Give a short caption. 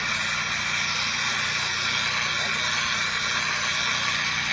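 Pressure washer's turbo (rotating) nozzle blasting water onto concrete block paving: a steady, even hiss of spray with a low steady hum underneath.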